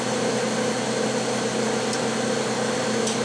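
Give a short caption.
Steady hum of the running EVG 520IS wafer bonder station, several steady tones over a noise bed. A few faint clicks sit on top of it.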